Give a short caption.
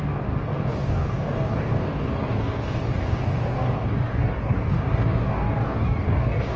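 City street traffic: vehicles running past with a steady low engine hum.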